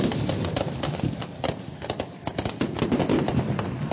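Aerial fireworks bursting: a loud bang right at the start, then a rapid, uneven run of sharp cracks and pops.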